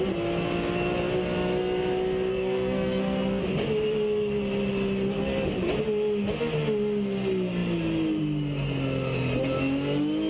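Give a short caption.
Race car engine heard from inside the cockpit, running hard on track.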